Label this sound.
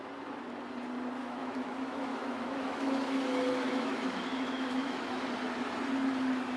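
traffic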